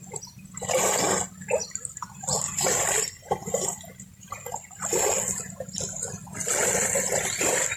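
Small waves lapping and washing onto a sandy, stony shore in faint, irregular surges every second or so.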